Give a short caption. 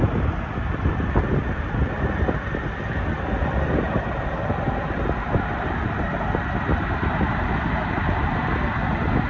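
Antonov An-225 Mriya's six D-18T turbofans at take-off power in the distance.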